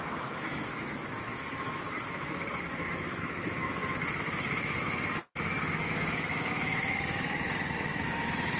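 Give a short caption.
Road traffic.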